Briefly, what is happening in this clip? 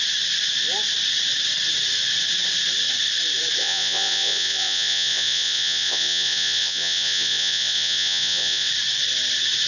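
Steady high-pitched drone of a forest insect chorus, with faint voice-like calls underneath a few times.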